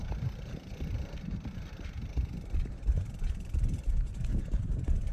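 Cyclocross bike riding over rough ground: a gusty low rumble of wind on the microphone, mixed with the uneven rattle and knocks of the bike.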